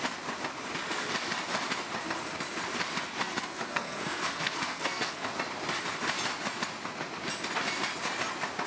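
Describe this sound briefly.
Covered hopper cars of a long freight train rolling past, their steel wheels clicking and clattering steadily on the rails.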